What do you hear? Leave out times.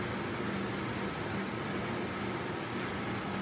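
Large commercial dishwashing machine running: a steady rush of noise over a low hum, with a thin, faint high whine. A couple of faint clicks sound through it.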